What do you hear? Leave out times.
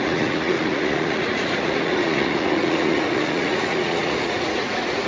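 Krone BIG X 1180 forage harvester's V12 engine and chopper running steadily under load while harvesting maize, a loud even hum.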